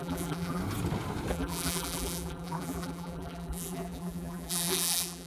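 Small steam tank locomotive rumbling slowly past with a passenger coach, wheels clattering on the rails. Steam hisses out in bursts: a shorter one about halfway and a loud one near the end.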